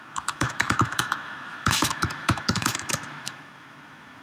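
Computer keyboard typing: two quick runs of keystrokes with a short pause between them, as a username and password are typed in, then a lone keystroke about three and a half seconds in.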